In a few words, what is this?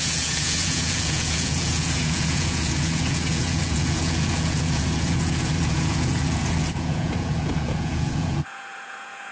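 frying food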